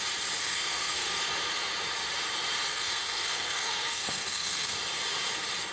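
Cutting torch hissing steadily as it cuts through corroded, seized exhaust manifold bolts, throwing sparks.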